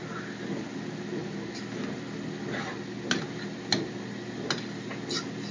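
A few light, sharp clicks and taps of a utensil against a metal saucepan, spaced under a second apart in the second half, over a steady low hum.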